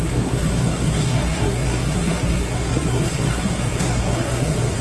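Steady low rumble with a hum underneath: the background noise of a store interior.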